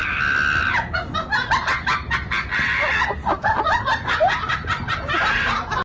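Shrill, rapid laughing and screaming voices, likely dubbed onto the comedy track. They stop abruptly near the end, giving way to a brief steady tone.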